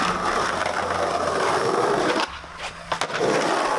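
Skateboard wheels rolling on smooth concrete. About halfway through the rolling drops away for roughly a second, broken by two sharp clacks, then the rolling starts again.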